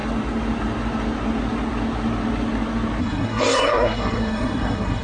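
Pinacho SP/250 lathe running with a steady low hum, its lead screw engaged and driving the carriage along the bed. About three and a half seconds in, a loud pitched tone cuts over it for about half a second.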